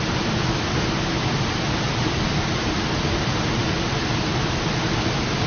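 Small waterfall pouring over a rock ledge into a rocky creek: a steady, even rush of falling and splashing water.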